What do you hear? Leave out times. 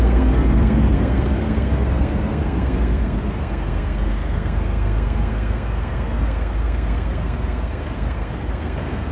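Road traffic at an intersection.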